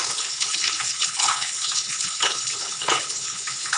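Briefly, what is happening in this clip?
Cauliflower florets and diced raw potatoes sizzling in hot oil in a frying pan as the potato cubes are tipped in.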